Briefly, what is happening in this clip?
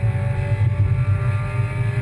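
Kia Picanto race car's engine heard from behind the wheel, pulling under load over a steady low rumble, its pitch climbing slowly through a long stretch.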